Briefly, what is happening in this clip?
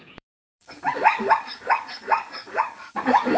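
Zebra barking.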